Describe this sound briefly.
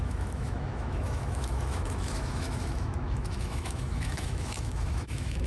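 Charred crust of a Neapolitan pizza crackling and the soft dough tearing as slices are pulled apart by hand.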